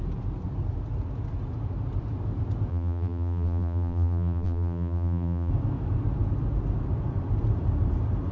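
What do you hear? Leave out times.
Steady road noise inside a car cabin at highway speed: a low rumble from the tyres and engine, with a few faint clicks.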